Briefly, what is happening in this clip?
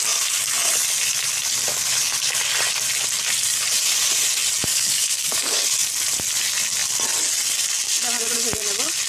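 A whole spice-marinated tilapia frying in hot oil in a karahi: a steady sizzle and hiss, with a few light clicks of the metal spatula against the pan. The fish is nearly done frying.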